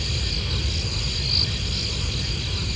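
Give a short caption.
Night chorus of calling insects and frogs.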